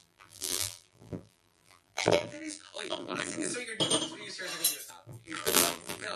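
Dishes and cutlery clattering and knocking together as they are handled at a kitchen sink, with a couple of short knocks first and a steady run of clatter from about two seconds in.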